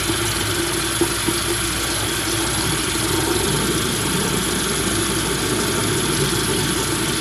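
A steady, even hiss that does not change, with a brief soft voice sound near the end.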